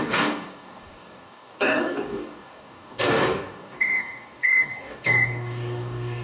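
Microwave oven door knocks open and is shut, three short keypad beeps follow, then the microwave starts running with a steady low hum, heating for 30 seconds.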